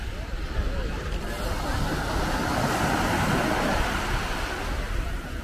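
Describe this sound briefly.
Small waves breaking and washing up a sandy beach.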